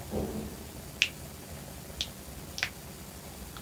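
Three sharp, isolated clicks at the computer, the first two a second apart and the third about half a second after that, over faint room tone, while code is put into the editor.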